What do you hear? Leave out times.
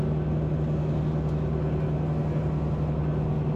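Engine of heavy equipment running at a steady, unchanging speed, with a few faint clicks and knocks over the drone.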